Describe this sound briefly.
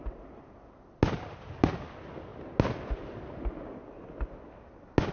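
Aerial firework shells bursting.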